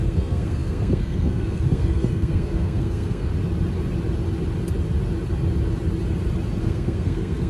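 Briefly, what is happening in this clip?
Steady low rumble of a car's engine and road noise heard from inside the cabin, with a faint steady hum underneath.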